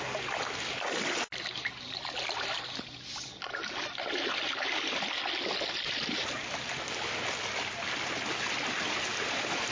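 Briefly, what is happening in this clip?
Water splashing and sloshing as a Yorkshire terrier paddles while swimming.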